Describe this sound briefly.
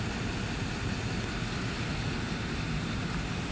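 Steady low rumbling background noise with no distinct events; the parked steam locomotive is dead and makes no sound of its own.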